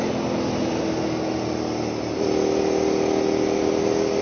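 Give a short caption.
KTM 990 SMR's V-twin through a Leo Vince exhaust, heard onboard while riding.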